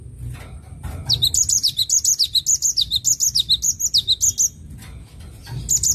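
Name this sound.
tit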